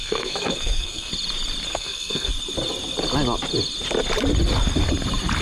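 Night insects such as crickets keeping up a steady high trill, with a faster pulsing trill through the middle. Low voices talk quietly underneath, and a short exclamation comes near the end.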